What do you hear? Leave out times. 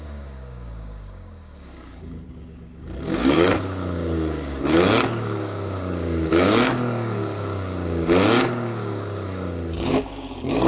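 Alfa Romeo Giulia Quadrifoglio's twin-turbo V6, fitted with a catless downpipe and a Capristo cat-back exhaust, starts up and idles.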